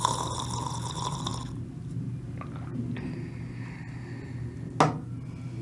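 A slurping sip of tea from a cup, then a single sharp knock about five seconds in as the cup is set down on a wooden table.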